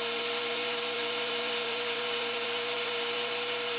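Metal lathe running under power while a turning tool cuts down an aluminium round bar: a steady machine hiss with a high, even whine and a lower hum that do not change.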